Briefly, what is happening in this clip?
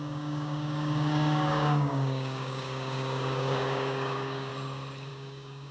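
Two Triumph sports cars running hard up a hill climb course, each approaching under power and passing close by, its engine note dropping in pitch as it goes past.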